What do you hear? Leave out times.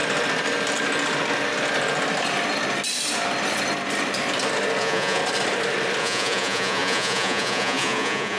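Plate rolling machine bending a steel strip into a ring: a steady mechanical clatter of turning rolls and rattling metal, with frequent small clicks and knocks.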